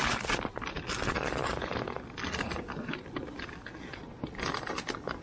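Irregular rustling, scraping and light knocks of hands handling cooking kit and a mug.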